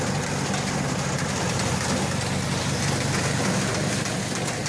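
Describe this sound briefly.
A homemade firewood processor running, its small gasoline engine droning steadily as it drives the hydraulic chainsaw, log splitter and conveyor through logs.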